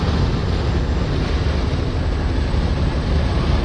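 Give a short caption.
Steady road noise inside a vehicle cabin at highway speed: a deep rumble from tyres and drivetrain with a rushing wash of wind, some of it buffeting the phone's microphone.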